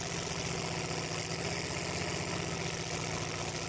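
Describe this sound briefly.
Mud-bogging pickup truck's engine running steadily, its pitch wavering slightly, while the truck sits stuck in a deep mud pit with its tires spinning.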